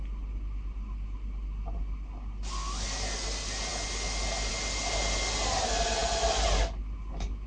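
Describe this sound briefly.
Bosch cordless drill-driver running a self-centering drill bit to drill a pilot hole through a brass latch's screw hole into pine.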